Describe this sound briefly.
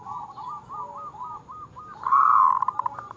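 Zebra dove (perkutut) singing: repeated short phrases of rapid, pulsing coos, some phrases noticeably louder than others.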